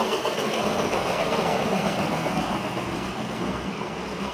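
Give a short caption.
Darjeeling Himalayan Railway steam locomotive passing close by, loud steam hiss with rapid chuffing, mixed with the engine of a passing bus.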